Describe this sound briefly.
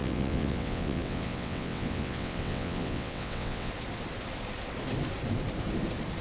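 Steady rain falling on a wet surface, a continuous hiss.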